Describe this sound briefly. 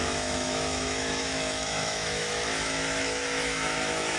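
Pickup truck's engine at full throttle and high revs, dragging a truck-pull sled down the dirt track.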